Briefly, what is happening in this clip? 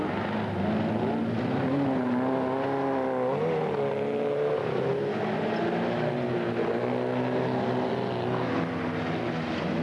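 Several folkrace cars racing on a dirt track, their engines revving hard, pitch swinging up and down as they accelerate, shift and lift through the corners.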